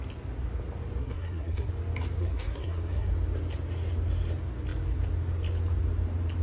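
Close-miked eating sounds: chewing and fingers working rice and crisp food on a plate, heard as irregular sharp clicks and crackles over a steady low hum.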